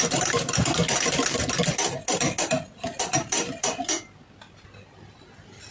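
Metal wire balloon whisk beating eggs in a glass bowl, its wires ticking rapidly against the glass. The beating breaks into short bursts and stops a little after four seconds in.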